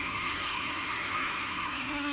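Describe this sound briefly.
1800-watt vacuum cleaner motor in a homemade PVC-pipe leaf blower, starting up and running with a whine over a rush of blown air.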